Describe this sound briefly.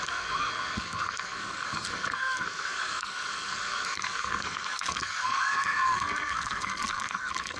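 Jet boat running through river rapids: a steady rush of engine, churning water and wind.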